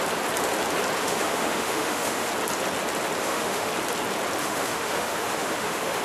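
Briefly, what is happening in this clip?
Steady rain falling, an even hiss with scattered individual drop hits.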